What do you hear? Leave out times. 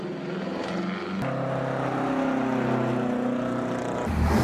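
Heavy diesel truck engines with the sound of Detroit Diesel two-strokes, running and pulling in a series of short spliced clips, each with its own engine pitch.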